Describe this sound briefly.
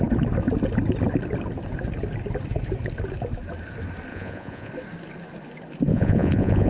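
A scuba diver's own breathing through a regulator, heard underwater through the camera's housing.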